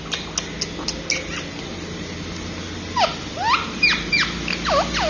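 Pet lutino ringneck parakeet at close range: a quick run of sharp beak clicks in the first second and a half, then several short squeaky chirps that swoop down and up in pitch.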